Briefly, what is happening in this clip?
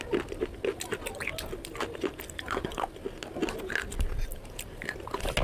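Slate pencils being bitten and chewed: a dense run of sharp, brittle crunches and crackles as the slate breaks between the teeth.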